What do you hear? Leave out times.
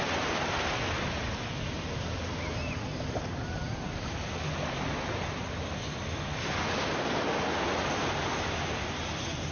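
Sea waves breaking on a beach, the wash of surf swelling and ebbing slowly, with the loudest swell late on, over a steady low rumble of wind on the microphone.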